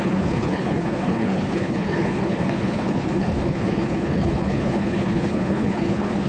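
Steady cabin noise inside an Airbus A320-family jet taxiing: the engines running at low power with an even hum and rumble.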